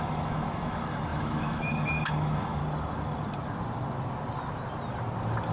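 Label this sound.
ambience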